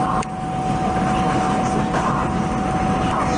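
Vienna U-Bahn train running at speed, heard from inside the carriage: a steady low rumble of wheels on rail, with a steady high whine held throughout and a single sharp click just under half a second in.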